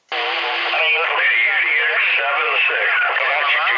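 A distant station's voice coming in over a CB radio's speaker, thin and mixed with static. The reply is barely intelligible. It cuts in about a third of a second in, after a click.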